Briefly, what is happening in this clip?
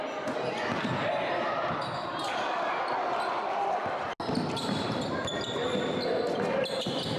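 Basketball game in a gym: many overlapping crowd and bench voices calling out over a dribbled basketball bouncing on the hardwood floor, in a reverberant hall.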